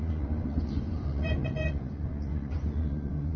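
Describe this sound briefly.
A steady low engine rumble.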